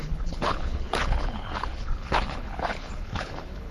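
Footsteps of a person walking at a steady pace, about two steps a second, over a low background rumble.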